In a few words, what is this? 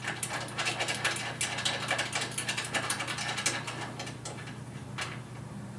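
rack hardware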